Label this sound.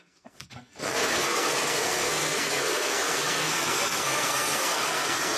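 hair dryer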